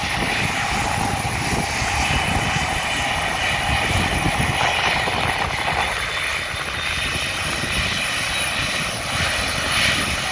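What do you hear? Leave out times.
Steady jet whine and rumble from an easyJet Airbus airliner being pushed back by a tug on the apron.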